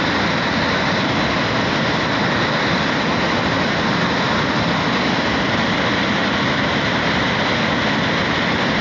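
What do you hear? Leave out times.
Swollen mountain stream in flood after rain: muddy water rushing over boulders in a loud, steady rush.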